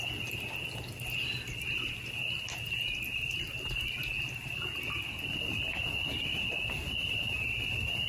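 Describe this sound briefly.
Steady, high-pitched, pulsing chorus of insects in woodland.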